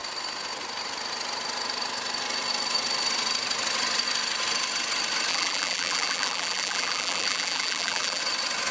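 Mitsubishi Colt's 1.3-litre inline-four, 16-valve engine idling steadily with the hood open, with a thin, steady high whine over the running noise. It grows gradually louder over the first few seconds as the microphone nears the engine bay.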